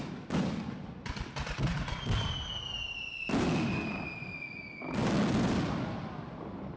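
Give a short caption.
Fireworks display with aerial shells bursting in a quick, uneven series of about seven booms. Long high whistles slide slowly down in pitch between them.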